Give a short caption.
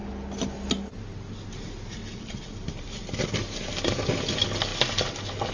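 Hydrophobic powder-coated chalk being squeezed and crumbled in gloved hands over a bowl: irregular soft crunching and crinkling with rustling powder, and a few louder crunches along the way.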